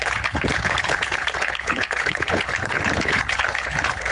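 Crowd applauding steadily, a dense mass of clapping.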